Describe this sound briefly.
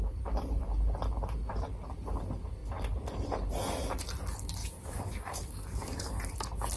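A person chewing a mouthful of sauced, battered General Tso's chicken close to the microphone.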